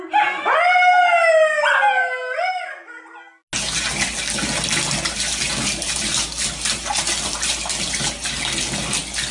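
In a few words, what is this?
dog howl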